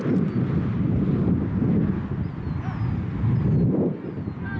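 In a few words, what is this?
wind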